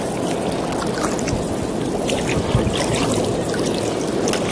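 Water lapping and trickling around a plastic sit-on-top kayak, a steady gurgle with small splashes and drips.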